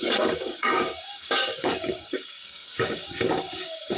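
Metal spoon stirring beef, onions and spice powders in a pan, scraping and knocking against the pan at irregular moments, with a light sizzle underneath.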